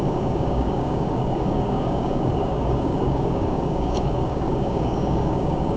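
Steady low rumble of background noise, even throughout, with one faint click about three and a half seconds in.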